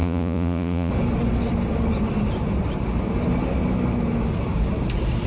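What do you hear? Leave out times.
Vehicle engine and road noise from inside the cab while driving, a steady low rumble.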